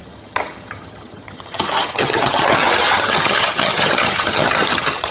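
Plastic packet crinkling and rustling as it is shaken over a baking dish, a dense run of crackles starting about two seconds in, after a single light click about half a second in.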